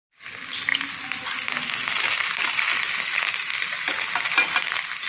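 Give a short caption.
Tadka for dal: whole spices and chopped aromatics sizzling in very hot oil in a steel pan over a high gas flame, stirred with a wooden spatula.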